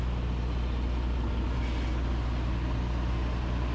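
Tractor-trailer's diesel engine running steadily at low speed during a slow backing manoeuvre, a constant low hum under a broad hiss.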